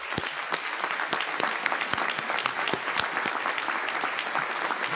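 Audience applause: many people clapping steadily, the sustained applause of a crowd at a ceremony.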